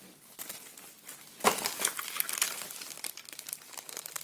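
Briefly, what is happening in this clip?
Small clear plastic bags crinkling as they are handled.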